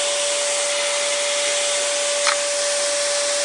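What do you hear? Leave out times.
A faint hiss of compressed air from the opened valve.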